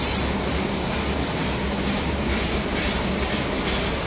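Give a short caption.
Steady mechanical noise of a running electro-galvanizing wire production line.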